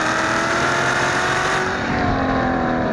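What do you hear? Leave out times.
Chevrolet C7 Corvette Z06's supercharged V8, with an X-pipe exhaust, accelerating from a near standstill.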